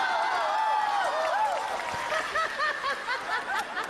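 A person's high-pitched giggling: a drawn-out, wavering squeal for about two seconds, then a quick run of short laughs at about three a second.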